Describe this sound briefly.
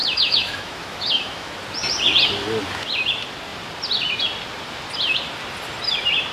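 A songbird singing over and over.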